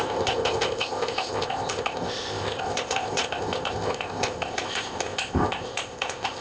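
Milling machine's vertical feed raising the head and spindle-mounted dial indicator: gears and leadscrew run with a steady hum and rapid ticking. The hum stops a little before five and a half seconds in, followed by a few separate clicks.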